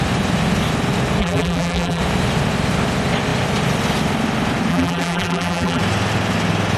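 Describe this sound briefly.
Large electric-motor-driven drum wood chipper running steadily, with an excavator's diesel engine running alongside, making a continuous loud machinery din with a steady low hum.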